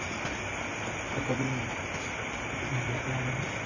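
A steady hiss throughout, with a thin high tone held in it. Faint, indistinct voices speak briefly about one and a half seconds in and again around three seconds.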